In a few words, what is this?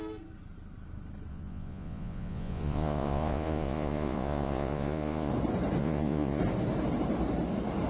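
train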